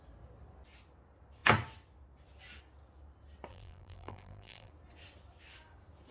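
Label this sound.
knock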